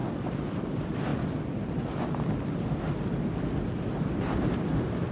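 Wind blowing steadily, an even rushing noise.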